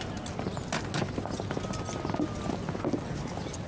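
Horse hooves clopping irregularly and footsteps in an open yard, a few sharp knocks scattered through.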